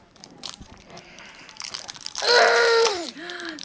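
A small plastic toy wrapper crinkles faintly as a child picks at it. About halfway through comes a loud, strained child's vocal sound that falls in pitch as she bites at the wrapper to tear it open, then softer falling voice sounds.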